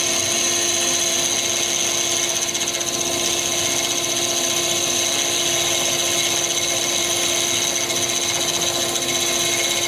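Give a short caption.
Wood lathe spinning a log section while a parting tool cuts a straight groove into its base, a steady scraping hiss over the constant whine of a running dust extractor.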